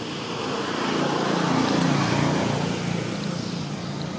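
A motor vehicle's engine passing by, growing louder to a peak about two seconds in and then fading away.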